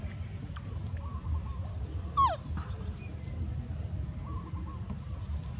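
Baby monkey giving a single short, high call that glides down in pitch, about two seconds in, over a steady low rumble.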